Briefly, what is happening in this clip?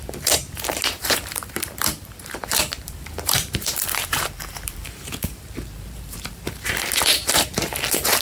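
Glossy slime being squeezed and kneaded by hand: irregular sharp clicks and crackles as pockets of trapped air pop.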